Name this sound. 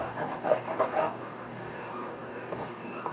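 pencil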